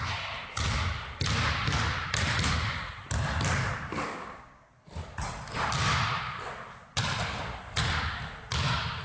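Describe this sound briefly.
A basketball striking the rim and backboard and bouncing on the gym floor again and again as free throws are shot in quick succession. Each hit is a heavy thud that echoes around the hall.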